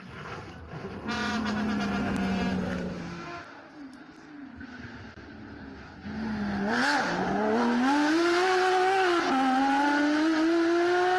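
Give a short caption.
Porsche 997 GT3 rally car's flat-six engine at full throttle.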